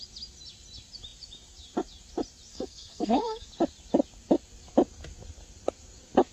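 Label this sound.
chicken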